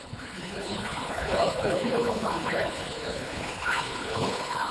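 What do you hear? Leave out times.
Indistinct voices of people talking in a large, echoing hall, with a few short knocks.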